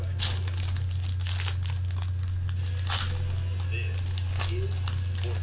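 A trading-card pack being slit and torn open, the wrapper crinkling, with four sharp ripping sounds spread over the few seconds. A steady low hum runs underneath.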